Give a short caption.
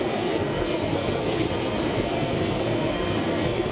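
Steady, loud noise of an F-16 fighter's jet engine and rushing air, heard from inside the cockpit during the takeoff roll and climb-out.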